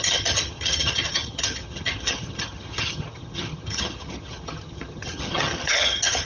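Light clicks and ticks of a screw being turned into the threaded hole of a table frame's pipe during assembly, dense at first and thinning out, with two sharper clacks near the end.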